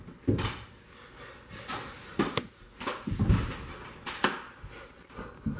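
Irregular thumps, knocks and scuffs of a person landing and tumbling on a hard kitchen floor while wielding a broom, about seven in all; the heaviest is a dull low thump near the middle.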